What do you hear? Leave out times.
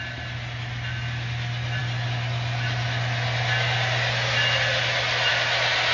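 HO-scale model trains running on the layout's track: a steady rolling rumble of wheels on rails that grows louder, with brief high squeaks now and then and a steady low hum beneath.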